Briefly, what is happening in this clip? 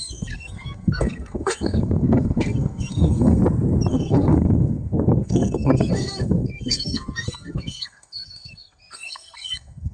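A flock of gulls and rock pigeons: gulls give short, high squealing calls again and again over the rush of many wings flapping as birds take off and land.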